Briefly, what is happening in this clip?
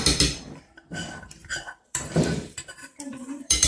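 A utensil stirring and scraping thick chocolate cream in a glass mixing bowl, knocking and clinking against the glass in irregular bursts.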